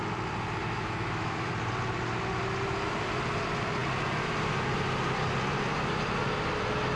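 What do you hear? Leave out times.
Zetor tractor's diesel engine working steadily as it tows a loaded two-axle trailer of potatoes out of a field.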